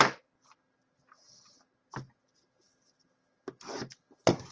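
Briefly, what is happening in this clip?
Hands opening and handling trading card boxes: scattered clicks and taps of cardboard and a hard plastic card case set down on the desk.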